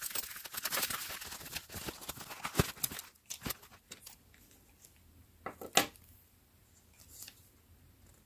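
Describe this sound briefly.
Close-up paper-craft handling sounds.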